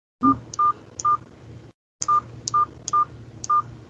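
Touch-tone keypad beeps from a Samsung smartphone as digits are keyed into a conference-call dial-in: seven short beeps in two runs, three and then four, each with a small click.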